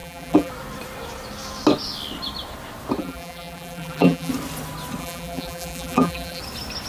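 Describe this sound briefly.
Glass jar knocking against the rim of a clay pot as rose petals are tipped and tapped out of it, with a brief soft rustle of petals.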